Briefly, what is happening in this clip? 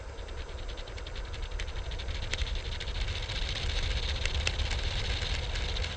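Wind rushing over the camera microphone and skateboard wheels rolling on asphalt during a fast downhill run, with scattered clicks from bumps and cracks in the road.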